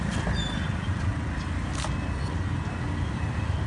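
Steady low rumble of outdoor street background noise, with a sharp click about two seconds in.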